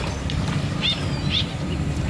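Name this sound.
cast net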